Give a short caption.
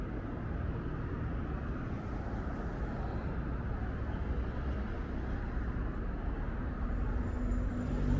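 Road traffic.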